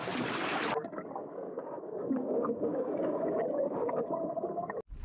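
Wind and sea water against a boat for about a second, then a sudden change to muffled underwater sound from a submerged camera: water gurgling and a wavering hum.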